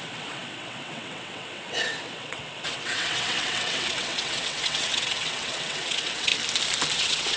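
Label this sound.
water splashing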